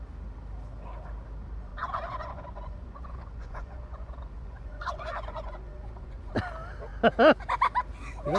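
Wild turkey toms gobbling: a few short calls, then a run of loud, rapid, rattling gobbles in the last two seconds or so.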